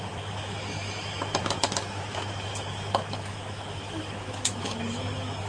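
A few scattered light clicks and taps over a steady low hum.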